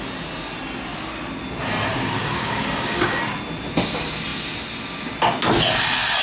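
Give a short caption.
Doosan Mynx 5400 vertical machining center cycling under power.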